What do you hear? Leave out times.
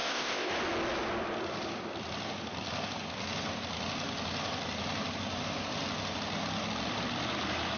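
Supercharged modified pulling tractor engine running at low revs.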